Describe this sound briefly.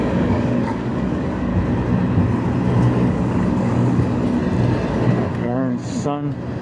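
Tank cars of a freight train rolling past close by: a steady rumble and clatter of steel wheels on the rails, with a faint steady whine underneath.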